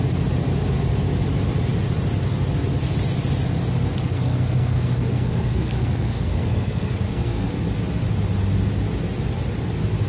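City transit bus in motion, heard from inside the passenger cabin: a steady low engine and road rumble. A brief high-pitched noise comes about two and a half seconds in.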